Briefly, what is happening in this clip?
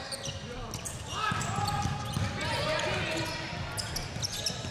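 Volleyball being played in a sports hall: players' voices calling and talking throughout over a general din, with sharp smacks of the ball being struck.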